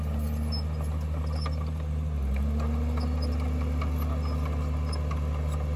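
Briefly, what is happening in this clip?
Heavy diesel engine of an earthmoving machine running steadily with a deep drone.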